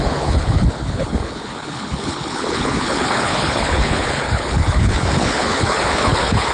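Wind buffeting the microphone in uneven low gusts over the steady wash of small waves on a beach.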